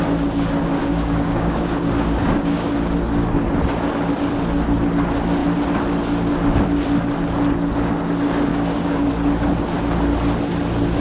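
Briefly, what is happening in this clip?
A motorboat's engine running with a steady drone, with the rush of water and wind on the microphone.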